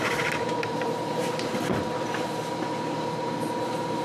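A steady mechanical hum with a thin high whine running through it, with a few faint clicks near the start and one sharper tap about two seconds in.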